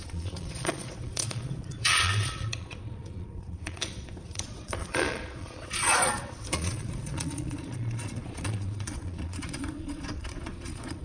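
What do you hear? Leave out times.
Cordless power driver driving screws into a duct Y-piece fitting.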